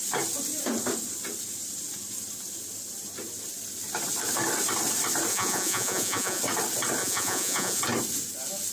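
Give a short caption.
Sliced onion and capsicum sizzling in a steel frying pan over a high gas flame, with a metal ladle clattering and scraping against the pan as they are stirred.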